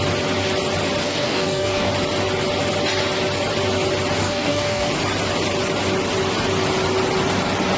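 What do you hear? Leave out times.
Q698 roller-conveyor shot blasting machine running.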